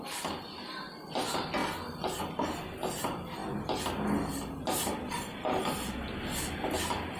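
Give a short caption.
Wooden spatula scraping and stirring semolina roasting in ghee in a stainless steel kadhai, a steady run of scrapes against the metal.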